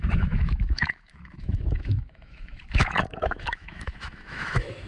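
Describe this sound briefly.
Underwater sound of a freediver ascending: bubbles, water rushing over the housing and irregular clicks and knocks of the spear gear, with low rumbling stretches.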